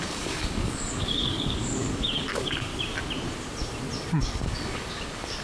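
Small birds chirping and calling, with faint footsteps of people walking on a path. About four seconds in, a short low sound that drops in pitch stands out as the loudest thing.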